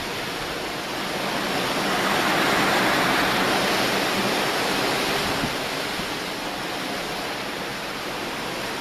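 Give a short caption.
Sea water rushing and breaking against the hull of a wooden Viking longship under sail, with wind.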